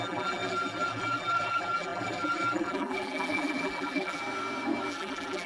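Rikon 10-305 bandsaw running with a steady whine while its blade crosscuts the end of an aspen block.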